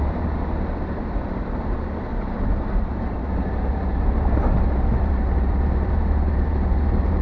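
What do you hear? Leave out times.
Car driving over a rough, broken road surface, heard from inside the cabin.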